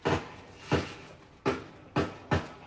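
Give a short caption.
Cockapoo puppies yapping and yipping, many short, sharp yaps in quick, irregular succession.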